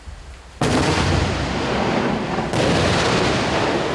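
Demolition blast of a large pit charge of collected unexploded shells, landmines and ammunition, set off with detonating cord. A sudden blast about a second in runs on as a heavy rumble, with a second blast about three seconds in.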